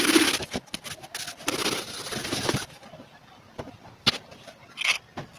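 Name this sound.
leather scraping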